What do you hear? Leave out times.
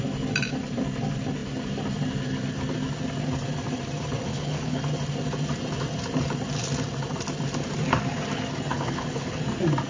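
Electric meat grinder running steadily with a constant motor hum as it grinds sugar-coated chocolate candies, with a few sharp clicks scattered through.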